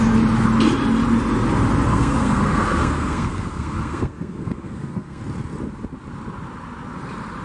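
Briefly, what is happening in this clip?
Loaded mineral hopper cars of a freight train rolling past: a steady rumble of steel wheels on rail with a few sharp clanks.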